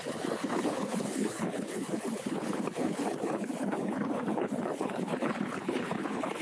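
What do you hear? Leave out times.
Sea surf breaking and washing up over a pebble beach: a loud, steady rush of water.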